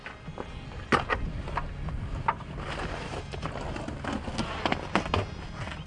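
An old, worn rubber slide-out seal being pulled along and out of its track on a travel trailer's slide-out: a rubbing, scraping noise with scattered clicks and knocks as the rubber drags through the channel.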